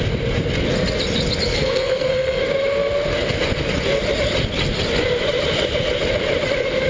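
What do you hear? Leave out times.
Electric go-kart motor whining under the driver, its pitch climbing as the kart accelerates and dropping back into corners, several times over, above a constant rumble of tyres and wind noise.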